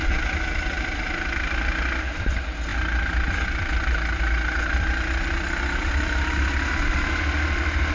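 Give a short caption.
Go-kart engine running under the onboard camera, its pitch rising and falling with the throttle through corners and straights, over a heavy low rumble.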